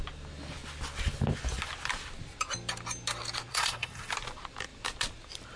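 Irregular sharp plastic clicks and small rattles as a keyboard macropad, its keycaps and a pair of tweezers are handled, with two louder clicks about two-thirds of the way through.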